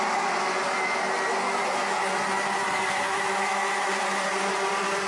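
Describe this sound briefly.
A pack of Rotax 125 Max two-stroke kart engines running together on track: a loud, steady drone of many engines at once, with no single kart standing out.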